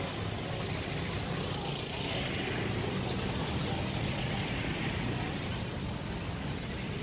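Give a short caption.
Steady road traffic with a low rumble, swelling and easing as cars go past.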